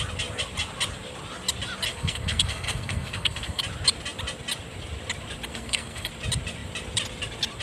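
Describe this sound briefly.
Black-crowned night heron chick begging at the nest with a rapid run of short clicking calls while the adult feeds it, over a low rumble that comes and goes.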